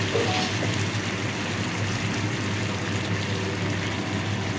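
Marinated chicken pieces and fried onions sizzling in oil in a nonstick pan, a steady crackling fry as the chicken is browned down over a low-to-medium gas flame. A low steady hum runs underneath, and there is a light knock about half a second in.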